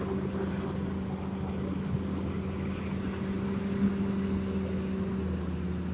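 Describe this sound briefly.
Wheel loader's diesel engine running steadily under work, its pitch shifting a little as it is worked.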